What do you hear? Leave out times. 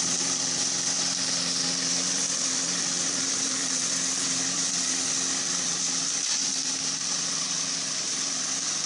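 Remote-controlled lawn mower running steadily, a low hum under a high whine.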